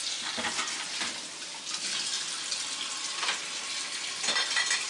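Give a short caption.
Kitchen tap running into a sink, with a few short knocks from dishes.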